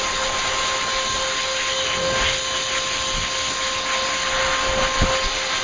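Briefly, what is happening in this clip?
Forced-air dog dryer blowing through its ribbed hose: a steady rushing hiss with a constant motor whine. There are a few brief thumps.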